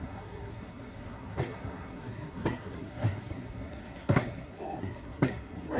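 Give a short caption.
Passenger train running along the track.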